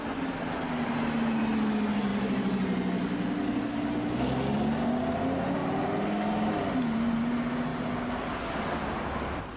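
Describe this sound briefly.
Performance-car engines heard up close in a string of short clips. First a Brabus 850 6.0 biturbo V8 runs at low revs.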